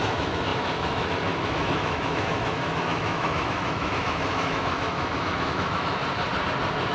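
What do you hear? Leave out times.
Geared steam locomotive working hard under heavy smoke, pulling a train of passenger cars past, with a steady, even level.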